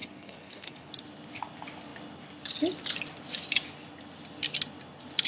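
Aluminium foil crinkling and rustling under fingertips as it is rubbed around a coin to mould its shape, in short scattered crackles that are thickest about two and a half to three and a half seconds in.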